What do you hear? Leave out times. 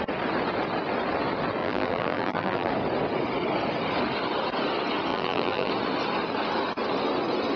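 Steady rushing noise of a gravity-racing trike rolling fast downhill on a wet road: wind and wheel noise. There is no engine and no sudden events.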